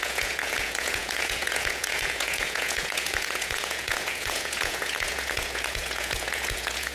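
Crowd applauding, a steady patter of many hands with some loud, close single claps standing out.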